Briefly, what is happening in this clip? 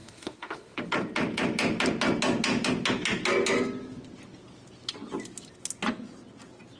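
Hand tools working a steel control-arm bolt into its mount: irregular metal clicks and knocks.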